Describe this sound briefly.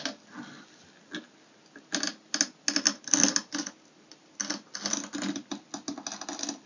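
Kitchen knife cutting through a catfish on a cutting board: irregular bursts of short rasping, clicking strokes as the blade saws back and forth.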